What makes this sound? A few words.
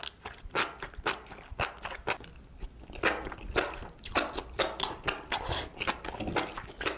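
clicking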